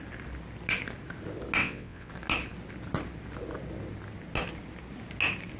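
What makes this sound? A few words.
plastic cherries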